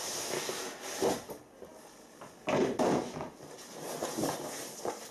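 Outer cardboard sleeve being slid off an inner cardboard box: cardboard scraping and rustling in a few pulls, the loudest a short scrape about three seconds in.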